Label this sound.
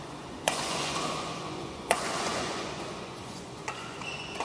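badminton racket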